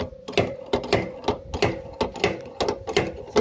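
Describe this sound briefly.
Dent-pulling tools working on a dented metal panel.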